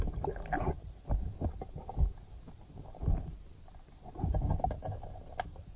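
Muffled underwater noise picked up by a camera mounted on a speargun: irregular low thumps and rustling of water and gear as the diver moves, with two sharp clicks about five seconds in.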